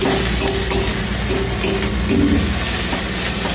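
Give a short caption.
Vegetables frying in hot oil in a pan, a steady sizzle with a spatula clicking and scraping as it stirs.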